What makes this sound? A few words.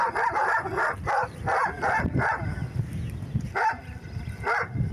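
dog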